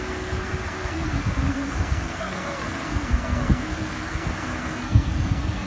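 Steady outdoor hiss with an uneven low rumble. Faint steady tones step in pitch in the background.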